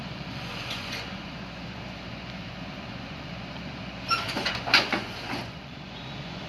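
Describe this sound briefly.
Excavator's diesel engine running steadily as the machine travels slowly.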